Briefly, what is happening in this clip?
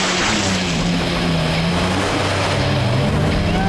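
Jet ski engine running over choppy water, its pitch shifting as the craft bounces on the waves, with the rush of spray.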